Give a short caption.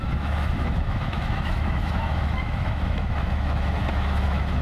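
Old crawler bulldozer's diesel engine running steadily as the machine crawls over loose soil, a deep, even drone.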